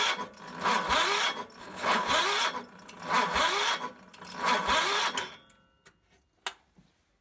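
Kohler K321 single-cylinder engine cranked over by its electric starter during a compression test. It turns in five even, labouring surges about a second apart, rising briefly in pitch each time, then stops about five and a half seconds in, followed by a sharp click. The gauge reads only about 58 psi, which the owner puts down to the compression release kicking in.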